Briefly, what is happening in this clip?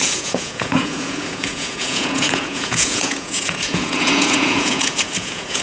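Sheets of paper rustling as they are handled, turned and laid down on a table.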